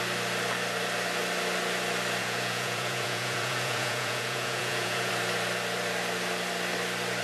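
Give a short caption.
Craftsman 12-inch radial arm saw with a dado blade running with a steady motor hum.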